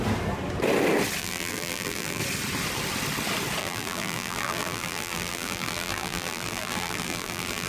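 Ice cubes poured from plastic bags into paddling pools of water, a steady rushing splash that starts about half a second in.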